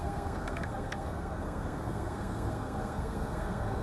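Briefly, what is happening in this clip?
Steady, loud rumbling background noise of an outdoor airfield with a faint steady hum and some crowd voices; a few sharp clicks about half way through.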